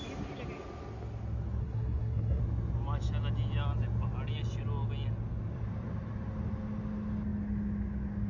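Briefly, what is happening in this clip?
Car driving along a highway, heard from inside the cabin.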